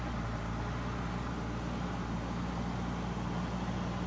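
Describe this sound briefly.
JCB 3DX backhoe loader's diesel engine running steadily as the front loader bucket pushes soil.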